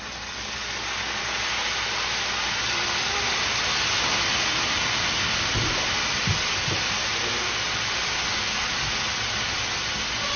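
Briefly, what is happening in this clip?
Rice and raw eggs sizzling in a hot frying pan.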